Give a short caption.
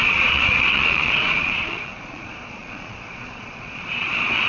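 A dense, steady, high-pitched chorus of many small calling animals, as heard in woods at night.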